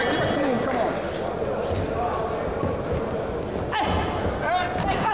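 Boxing ring bell ringing to start the round, its metallic ring fading away about half a second in. Shouted voices from ringside follow a few seconds later.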